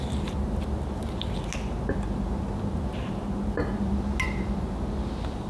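Melted dark chocolate and butter being stirred in a bowl: quiet, sticky squishing with a few light clicks.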